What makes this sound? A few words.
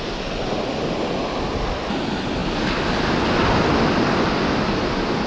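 ocean waves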